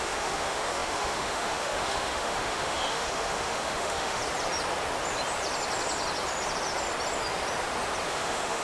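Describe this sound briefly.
Steady rushing of river water, with small birds chirping faintly over it.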